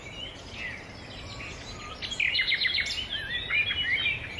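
Wild birds chirping and singing over faint outdoor background noise, sparse at first and then a busy run of quick chirps and trills from about one and a half seconds in.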